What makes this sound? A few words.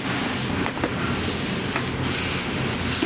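workshop machine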